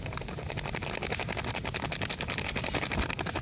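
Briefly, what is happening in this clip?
Dry flour poured from a plastic bag into a ceramic bowl, the bag crinkling.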